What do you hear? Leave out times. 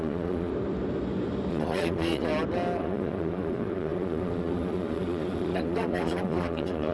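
Car engine and tyre noise heard from inside the cabin on a rough, unpaved road. It runs steadily throughout, with voices talking now and then over it.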